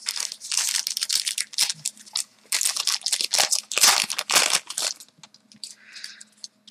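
Foil hockey card pack wrapper crinkling as it is torn open and handled, in dense irregular crackles for about five seconds, then fainter and sparser.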